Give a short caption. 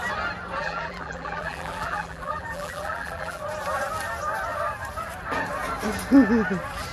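A flock of geese honking continuously, many birds calling over one another.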